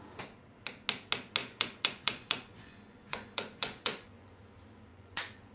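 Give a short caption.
Small hammer tapping on the metal of a pocket knife.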